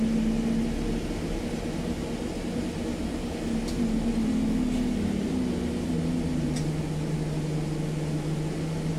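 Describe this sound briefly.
Cabin sound of an Alexander Dennis Enviro 200 MMC single-deck bus on the move: a steady diesel engine and drivetrain drone.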